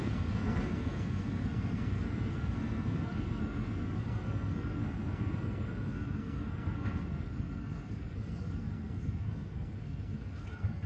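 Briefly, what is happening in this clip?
R46 subway train pulling out of the station.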